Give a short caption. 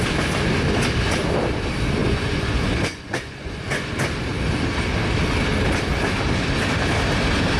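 Passenger train wheels rolling on the track, heard from an open carriage window.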